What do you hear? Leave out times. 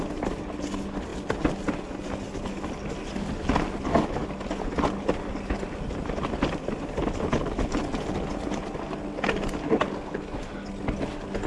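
Mountain bike rattling over a rough, rocky trail on a descent: many irregular sharp knocks and clatters from the bike and tyres over a steady rushing noise.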